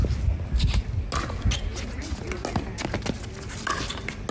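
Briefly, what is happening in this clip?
Pickleball rally.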